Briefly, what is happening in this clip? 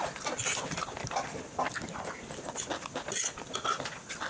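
Close-miked eating of chowmein noodles: chewing, with metal forks scraping and clicking irregularly on the plates as the last noodles are gathered up.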